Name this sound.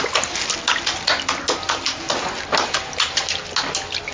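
knocking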